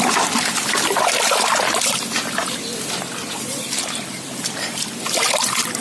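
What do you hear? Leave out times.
Hands sloshing and groping through shallow muddy water in a small hole.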